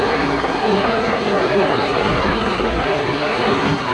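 Chatter from a crowd of street spectators over a steady mechanical drone.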